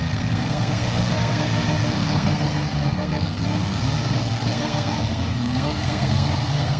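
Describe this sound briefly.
Several demolition-derby compact cars' engines running and revving together, their pitch rising and falling over and over as the cars drive about.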